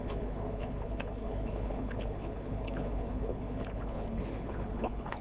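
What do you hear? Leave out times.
Close-miked eating: wet, sticky squishing and many sharp clicks as fingers pull apart sauce-soaked food in a plastic tub, with chewing. A steady low hum runs underneath.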